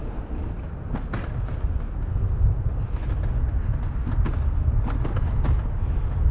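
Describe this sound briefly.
Wind and road noise of a bicycle rolling along a paved street at speed: a steady low rumble.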